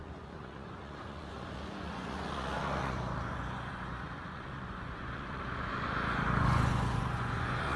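Passing road traffic: engine and tyre noise swelling and fading several times, loudest about three-quarters of the way through.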